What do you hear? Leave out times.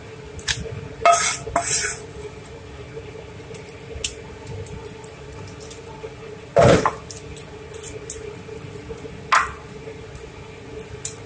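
A metal spoon scraping and tapping against a metal bowl and a glass baking dish while a soft herb and garlic paste is spread over fish, in scattered clicks with a few louder knocks. A steady hum runs underneath.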